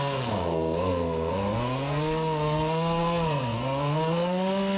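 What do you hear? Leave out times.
Chainsaw engine revving.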